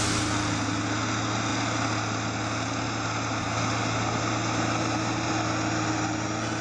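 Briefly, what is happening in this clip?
Same Supertitan tractor's diesel engine running steadily under load, pulling a three-furrow plough through the field.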